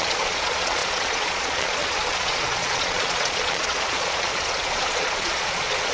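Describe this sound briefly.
Shallow rocky stream rushing steadily over boulders in small white-water cascades, a constant even rush of water.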